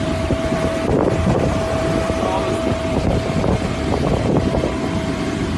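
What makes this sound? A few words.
engine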